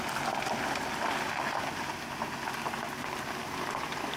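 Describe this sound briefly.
Compact SUV driving slowly on a loose gravel road: tyres crunching and popping over the stones, with the engine's low steady hum underneath.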